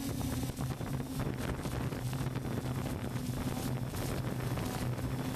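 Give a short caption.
Multirotor drone's motors and propellers humming steadily, picked up by its onboard camera, with wind buffeting the microphone.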